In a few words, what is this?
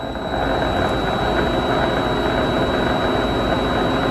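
lathe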